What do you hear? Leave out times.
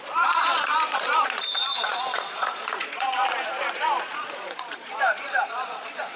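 Players' voices shouting across an open football pitch.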